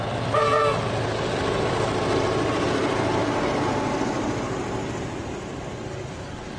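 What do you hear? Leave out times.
Victorian Railways T class EMD diesel locomotive hauling a freight train as it approaches and passes, its engine drone growing louder.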